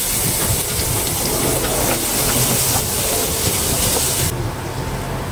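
Minced garlic sizzling in hot oil in a nonstick wok while a wooden spatula stirs it, a steady hiss whose highest part drops away about four and a half seconds in. A low hum comes in near the end.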